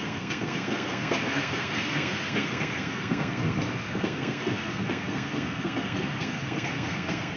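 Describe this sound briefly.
A passenger train running along the track, heard from inside a coach: a steady, loud rumble and clatter of wheels on the rails.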